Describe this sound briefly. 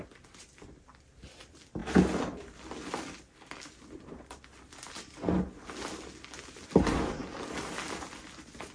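Baked, dyed gym chalk being crushed.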